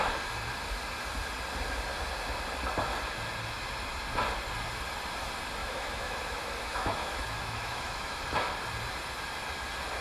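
JS-class steam locomotive standing with steam up, giving a steady hiss of steam broken by short, louder beats at uneven intervals of a second or two.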